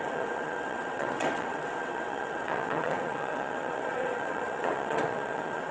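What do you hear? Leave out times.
Cincinnati geared-head engine lathe: a steady running noise with a thin steady whine, broken by about six sharp metallic clunks and clicks as the chuck and headstock are handled.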